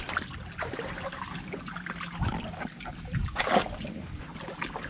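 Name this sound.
water splashing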